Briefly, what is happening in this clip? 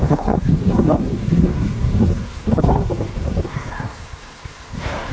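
Heavy rain hissing steadily, with gusts of wind buffeting the microphone in irregular loud rumbling bursts.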